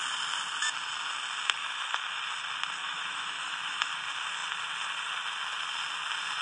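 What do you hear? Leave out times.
Steady radio static hissing from the speaker of a Danita 86 six-channel radio tuned to an empty channel, with faint scattered clicks.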